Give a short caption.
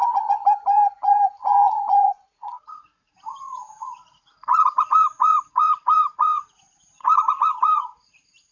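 Zebra doves (perkutut) singing: phrases of rapid staccato cooing notes, repeated with short pauses between them. The first phrase is lower and rolling.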